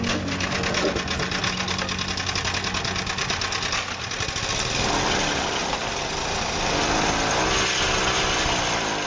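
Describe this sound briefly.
Concrete block-making machine running with a fast, steady rattle.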